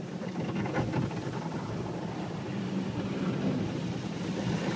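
Automatic car wash spraying water over the car, heard from inside the cabin as a rushing noise that grows steadily louder.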